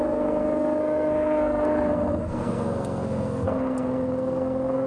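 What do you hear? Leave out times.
Ferrari GTC4Lusso's 6.3-litre V12 running through an aftermarket Capristo exhaust while driving, a loud steady note heard from just behind the tailpipes. Several times the note briefly breaks and settles at a new pitch.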